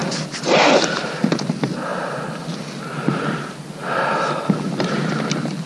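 A skier breathing hard after a fall and slide on a steep slope, the repeated breaths picked up close by a helmet camera. About half a second in comes a louder rush of noise, with a sharp scrape or rustle near the end.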